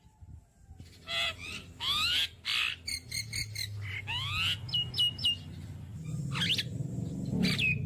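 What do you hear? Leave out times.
Javan myna (jalak kebo) singing.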